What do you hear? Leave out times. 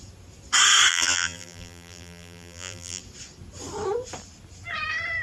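Domestic cat meowing and giving a short wavering, trilling chirp while it watches a crow video.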